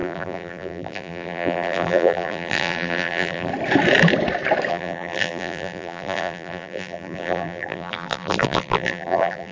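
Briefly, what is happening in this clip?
Water sloshing and gurgling against a moving action camera underwater, heard muffled.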